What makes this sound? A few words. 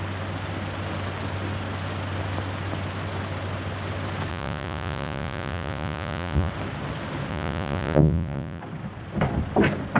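soundtrack hiss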